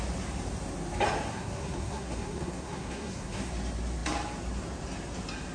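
Kitchen clatter: a few sharp knocks and clicks of pans and utensils, the loudest about a second in and another about four seconds in, over a steady low background rumble.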